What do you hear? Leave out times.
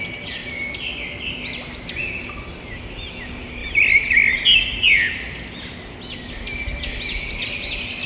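Birdsong.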